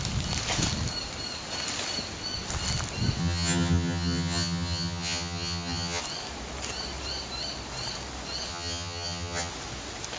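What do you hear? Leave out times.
Steady high-pitched insect drone in bushland.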